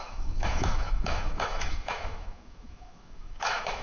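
Computer mouse clicking while navigating 3D software: about six sharp clicks in the first two seconds, a pause, then two more near the end.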